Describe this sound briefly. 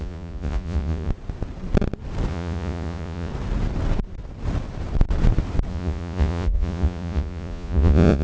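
Prawns in masala gravy sizzling and spattering in a frying pan, with a spoon scraping and knocking against the pan as it is stirred. The crackling is dense and loud.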